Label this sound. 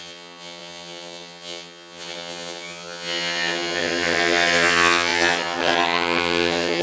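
motorcycle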